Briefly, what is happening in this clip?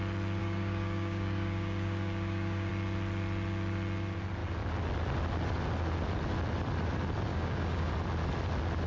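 Single-seat FlightStar ultralight's engine and propeller droning steadily in level cruise, an even pitched hum.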